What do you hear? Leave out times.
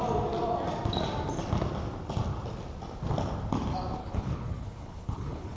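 A basketball bouncing on a hardwood gym floor in irregular thuds, with players' footsteps and indistinct voices of players and spectators, echoing in a large gym hall.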